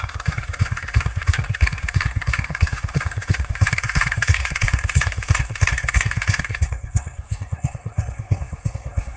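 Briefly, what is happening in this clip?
Honda Wave 110i's single-cylinder four-stroke engine revving briefly.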